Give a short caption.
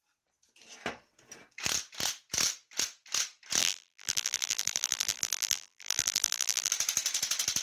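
Cordless impact wrench driving an oxygen sensor home into the exhaust manifold's catalytic converter. It fires in two groups of short trigger bursts.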